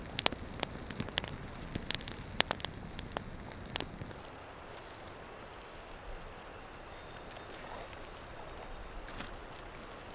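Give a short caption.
Wood campfire crackling, with many sharp snaps and pops over a low hiss.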